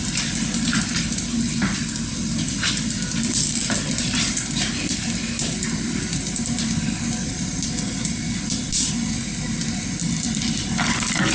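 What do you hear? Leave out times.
Peanuts, walnut pieces and almond slivers sizzling in a stainless steel frying pan, stirred with a nylon spatula.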